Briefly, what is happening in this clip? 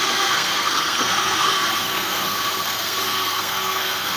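Large vertical band saw ripping timber.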